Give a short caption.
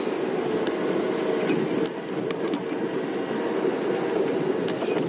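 Safari game-drive vehicle driving along a bumpy dirt road: steady engine and road rumble with frequent rattles and knocks.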